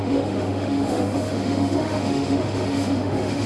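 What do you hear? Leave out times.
Commercial spiral dough mixer running steadily, its motor humming as the hook kneads a large batch of bread dough in the stainless bowl.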